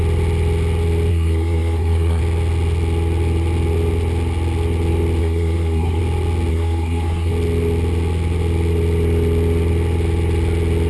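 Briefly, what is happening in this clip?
1974 Cessna 172's four-cylinder Lycoming O-320 engine and propeller droning steadily in flight, heard from inside the cabin. The sound is a constant low drone with no change in power.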